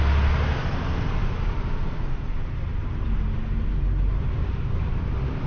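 Isuzu Giga concrete mixer truck's 14,250 cc diesel engine running steadily while the truck is driving, heard from inside the cab.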